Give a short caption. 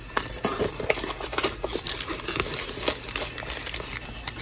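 Hands rummaging through a cardboard box full of foam packing peanuts.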